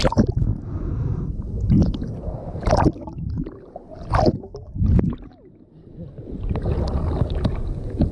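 River water splashing and sloshing close to the microphone in irregular sharp bursts, as a bather waist-deep in the river throws water up over herself. The sound drops low about five and a half seconds in, then a steady rush of water and wind returns.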